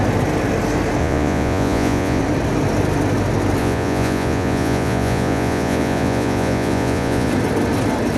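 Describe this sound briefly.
Steady mechanical hum of industrial garment-pressing machinery.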